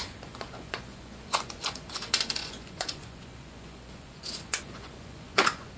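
Scattered light clicks and taps of a small screwdriver and plastic parts as a Canon Speedlite 540EZ flash's housing is unscrewed and taken apart, with a sharper click near the end.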